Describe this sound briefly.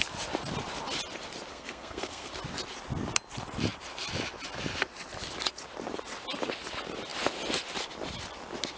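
Footsteps of a person walking along a snow-covered road, coming unevenly.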